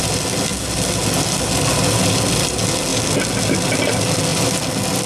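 Steady fan-like hum with a light hiss of chopped onion, garlic and ginger paste frying in oil in an aluminium pressure cooker on an induction cooktop.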